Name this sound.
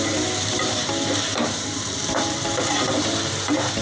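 frying food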